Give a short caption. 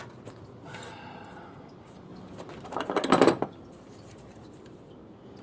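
Rubber upper radiator hose being pushed and worked onto the thermostat housing outlet.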